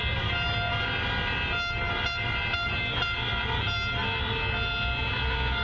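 Many car horns honking at once in a continuous overlapping din, a protest blare, over the low rumble of slow-moving traffic.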